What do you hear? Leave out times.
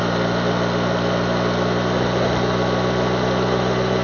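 Yamaha MT-09's inline three-cylinder engine running steadily on the road, with wind and road noise.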